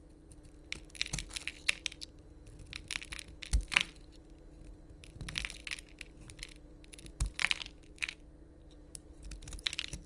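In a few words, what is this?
soap cutting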